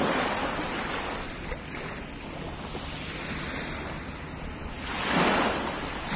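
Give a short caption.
Small waves washing up onto a pebble beach, swelling and falling back in several washes.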